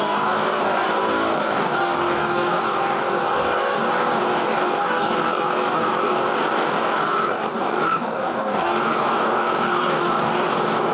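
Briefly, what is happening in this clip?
Stadium Super Truck's V8 engine at racing speed, heard from the roof with wind rushing over the microphone.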